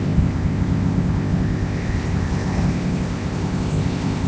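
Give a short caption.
Go-karts running laps on an indoor track, a steady, dense drone in a large hall.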